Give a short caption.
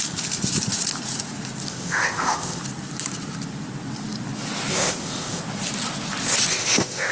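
German shepherd chewing on a wooden stick.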